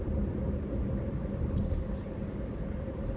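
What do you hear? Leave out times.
Car driving at a steady speed on a paved road: a constant low rumble of tyre and engine noise heard from inside the cabin.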